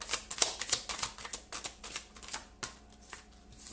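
A tarot deck being shuffled by hand: a fast, uneven run of short card clicks and flicks that thins out near the end.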